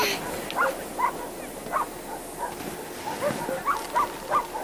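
A string of short, high yelps, a few a second, from an animal, with a brief rush of noise at the start.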